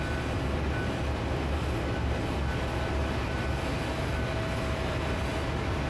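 Steady jet aircraft engine noise across an airport, a constant rushing noise with a low rumble and a faint whine.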